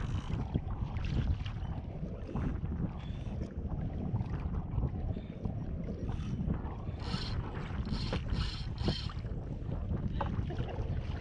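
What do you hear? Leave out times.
Wind rumbling on the microphone of a fishing kayak on choppy water, with water against the hull.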